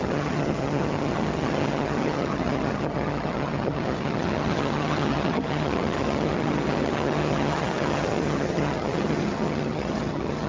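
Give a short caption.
River rapids rushing and splashing close around a kayak running through them.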